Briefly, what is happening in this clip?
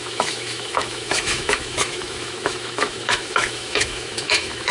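Wooden spatula stirring fish and leafy greens in a black frying pan.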